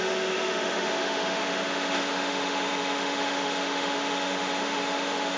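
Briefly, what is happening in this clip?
3D-printed model turbofan jet engine spinning on 8-bar compressed air: a steady whine of several held tones from its fan and spools over a constant hiss of air.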